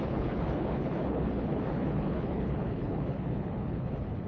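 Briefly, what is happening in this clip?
Loud, continuous rumble of a rocket exploding and burning on its launch pad.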